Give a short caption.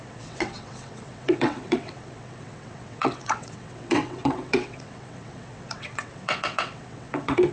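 Plastic toy cookware clacking and tapping: a plastic ladle, lid and pots knocked together and set down, with a little water in them.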